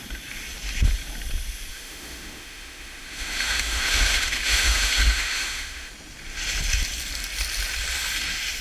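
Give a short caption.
Skis scraping and hissing over packed snow with wind buffeting the microphone during a fast run down the slope, swelling and fading in waves.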